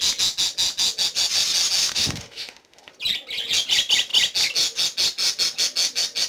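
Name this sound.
budgerigar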